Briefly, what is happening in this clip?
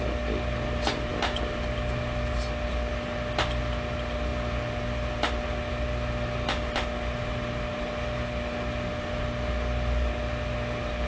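Steady hum of a running appliance, holding a couple of even tones over a low rumble that swells and fades, with a few faint clicks.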